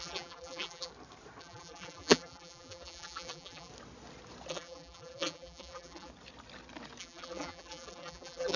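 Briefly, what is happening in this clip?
Carrot being crunched and chewed by a pony and dogs: irregular sharp crunches, a few of them much louder, over faint background sound.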